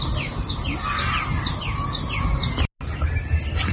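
A bird repeating a short falling chirp about four times a second, faint, over a steady high-pitched hiss. It breaks off abruptly about three seconds in, followed by a few faint clicks.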